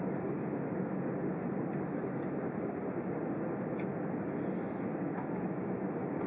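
Cabin noise of an Airbus A320 taxiing: a steady rush from the engines at low power and the air conditioning, with a few faint ticks.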